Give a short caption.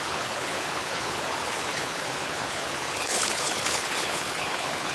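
Steady rushing of a waterfall.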